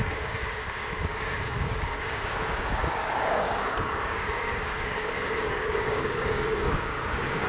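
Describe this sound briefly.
Riding noise picked up by a bike-mounted camera: wind buffeting the microphone in uneven low rumbles over a steady hum of tyres rolling on asphalt.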